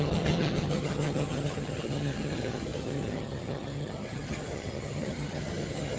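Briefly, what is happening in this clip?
A train rolling past: a steady rumble of wagons on the rails.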